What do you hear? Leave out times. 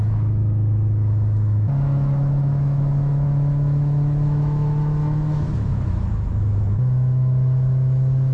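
Subaru WRX STI's turbocharged flat-four engine heard from inside the cabin while driving.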